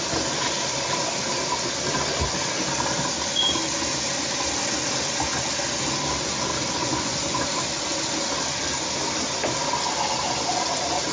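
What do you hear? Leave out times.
Water running steadily from a bathroom tap, an even hiss with no break.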